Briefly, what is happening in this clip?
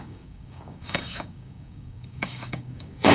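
Handling sounds of a small lathe-turned metal gas orifice and a cast-iron stove burner.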